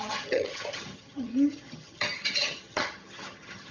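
Kitchen tableware clinking: two sharp clinks of dishes and cutlery, about two seconds in and again near three seconds, with brief voice sounds in the first half.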